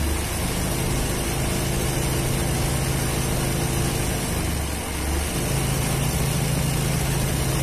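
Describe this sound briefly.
Zigzag embroidery sewing machine running at speed, stitching a satin-stitch border.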